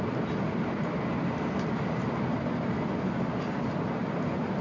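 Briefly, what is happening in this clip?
Steady running noise inside an N700 series Shinkansen cabin at speed.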